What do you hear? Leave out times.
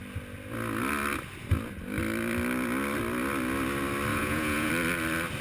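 Honda CRF150R's four-stroke single-cylinder engine revving up and dropping back again and again as the dirt bike accelerates and shifts through the gears, heard close up from a camera mounted on the bike.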